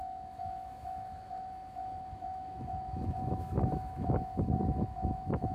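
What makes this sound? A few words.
crossing alarm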